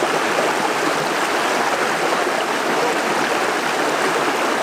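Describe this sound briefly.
Shallow rocky stream running steadily over stones and small cascades, a continuous even rush of water with no change throughout.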